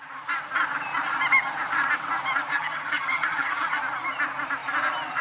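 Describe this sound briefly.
Ross's geese calling.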